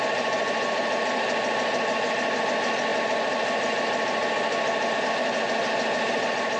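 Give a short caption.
Panhard AML armoured car's four-cylinder air-cooled petrol engine idling steadily with a fast, even chatter, running on new spark plugs and altered suppressed HT leads, the fix for a cylinder that was not firing.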